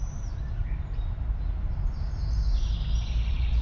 all the mornings of the ... - jul 8 2013 monday 07:03
Maribor, Slovenia, July 2013